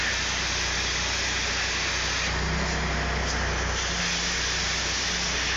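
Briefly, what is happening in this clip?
Everlast Power Plasma 60C plasma cutter on a CNC table cutting steel plate: a steady, loud hiss of the plasma arc and air jet with a low hum underneath.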